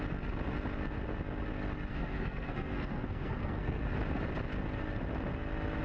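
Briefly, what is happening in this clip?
Arctic Cat Wildcat side-by-side's engine running under way.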